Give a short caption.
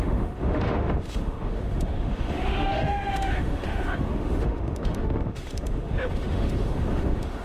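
Wind buffeting a helmet-mounted camera's microphone as a downhill mountain bike descends, over steady tyre noise on dirt and rock and frequent sharp knocks and rattles from the bike taking hits.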